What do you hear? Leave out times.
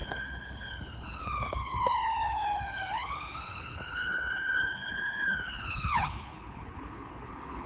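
Emergency vehicle sirens wailing in slow rising and falling sweeps over road traffic noise.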